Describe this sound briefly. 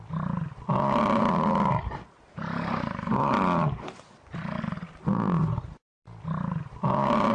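A large animal roaring over and over.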